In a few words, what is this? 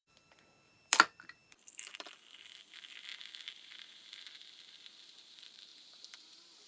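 soda can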